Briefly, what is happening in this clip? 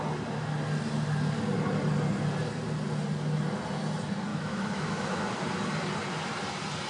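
Road traffic going by.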